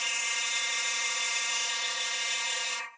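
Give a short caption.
Simplex fire alarm horn/strobes on the NAC 1 circuit of a Simplex 4006 panel, set off by a manual pull station and sounding together in one continuous, steady, buzzy horn tone.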